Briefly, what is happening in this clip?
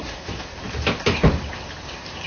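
Pork ribs bubbling steadily in a stainless-steel saucepan on the stove. A few sharp knocks break in.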